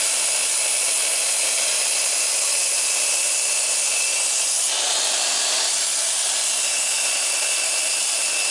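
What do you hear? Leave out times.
Mitre saw running and making an angled cut across a Tasmanian Oak board, heard as a steady hiss; the tone shifts abruptly a few times.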